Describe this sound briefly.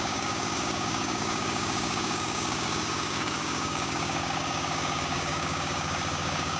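Small single-cylinder diesel engine running steadily at idle, the engine that drives a plastering machine's hose pump through a V-belt and reduction gearbox.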